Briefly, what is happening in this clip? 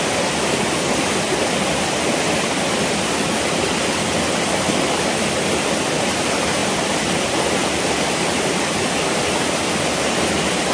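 Shallow, rocky forest stream flowing over stones: a steady, unbroken rush of water.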